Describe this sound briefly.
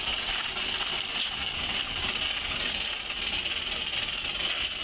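Texture spray gun blasting chapisco (cement roughcast) onto a wall through a 7 mm nozzle, fed by a mortar-spraying machine with an air compressor: a steady, loud hiss with a machine rumble underneath.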